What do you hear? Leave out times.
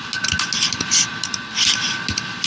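Typing on a computer keyboard: a quick, irregular run of key clicks as a search query is entered.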